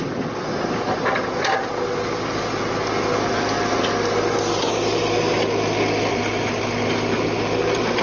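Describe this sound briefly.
Excavator's diesel engine running steadily, with scattered sharp knocks and cracks as the machine works.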